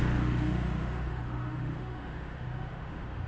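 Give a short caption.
Motor scooter engine running as the scooter rides away down a narrow lane.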